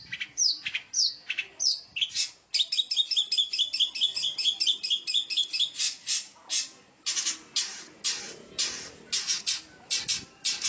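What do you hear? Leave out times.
Long-tailed shrike singing loudly in a fast, varied run of phrases.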